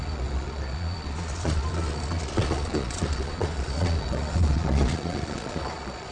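Passenger train pulling out of a station: a steady low rumble of the moving train with irregular clanks and knocks from the wheels and couplings, and a faint high whine that comes and goes.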